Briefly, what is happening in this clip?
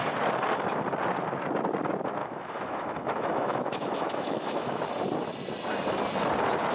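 A small hatchback's engine revving under load as the car creeps up a steep grassy slope, with the tyres scrabbling in churned turf.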